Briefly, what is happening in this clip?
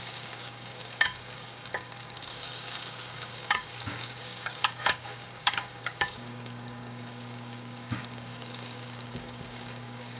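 Beaten egg sizzling in a square nonstick egg-roll pan while two spatulas fold and roll it, with scattered clicks and taps of the spatulas against the pan.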